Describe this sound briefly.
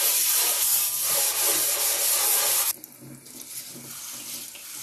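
A dish brush scrubbing a wet stainless steel sink basin, bristles rasping against the metal in repeated strokes.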